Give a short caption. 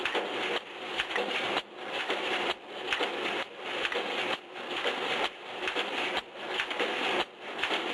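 Automatic wire mesh resistance-welding machine running.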